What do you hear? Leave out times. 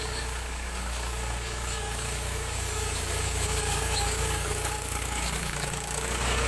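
Mahindra 275 tractor's three-cylinder diesel engine running under load as the tractor drives over spread paddy straw to thresh it. The engine note swells and eases gently as it works.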